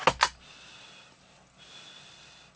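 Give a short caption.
Slurping of Shin Ramyun instant noodles.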